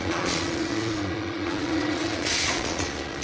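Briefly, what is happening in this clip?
Pouch packing machine with screw-conveyor feeder running.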